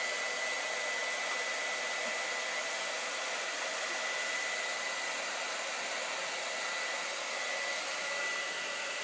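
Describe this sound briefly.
Handheld hair dryer running steadily on one setting: a continuous blowing hiss with a thin, steady high whine over it.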